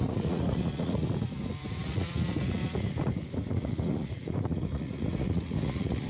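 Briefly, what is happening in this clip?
Strong wind buffeting the microphone and tossing tree branches.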